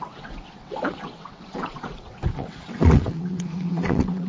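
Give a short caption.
Scattered light knocks and clunks on a bass-fishing boat.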